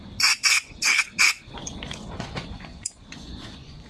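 Aerosol carburetor cleaner sprayed through a thin straw into the jet passages of a plastic Briggs & Stratton 500E carburetor: four short hissing bursts in quick succession, about half a second to one and a half seconds in.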